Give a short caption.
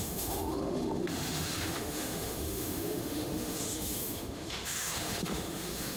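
Dry husk litter scooped with a metal scoop and tossed over soil, pattering and hissing down in several bursts, with a few clicks of the scoop.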